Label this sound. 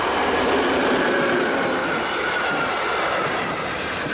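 train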